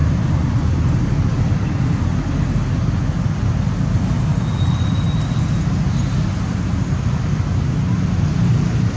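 Steady low outdoor background rumble at an even level, with a brief faint high tone about four and a half seconds in.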